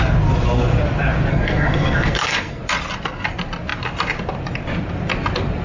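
Clicks, taps and a louder knock of small hard parts being handled, the knock about two seconds in; a low background rumble drops away just after it.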